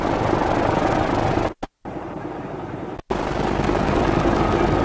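Railway locomotive running: a steady mechanical noise with a low hum. It cuts off abruptly about two seconds in and again a little after three seconds, like spliced sound clips.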